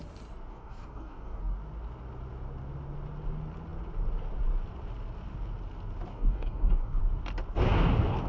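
Inside a car in the rain, road and engine noise runs steadily. About seven and a half seconds in comes a sudden loud, harsh crash of noise lasting about a second as a box truck sideswipes the car. A short exclaiming voice follows near the end.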